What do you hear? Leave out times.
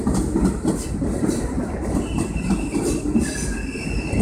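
R32 subway train pulling into an elevated station: the rumble and clatter of its wheels on the rails grows louder as the cars come alongside. Over the later part the wheels and brakes squeal in thin high tones as the train slows to a stop.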